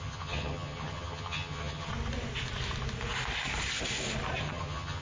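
Pen drawing on paper: faint scratching strokes and small taps, with a louder run of scratching about three seconds in, over a low steady hum.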